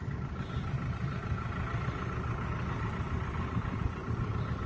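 Tractor diesel engine idling steadily: a low, even rumble with a faint steady whine above it.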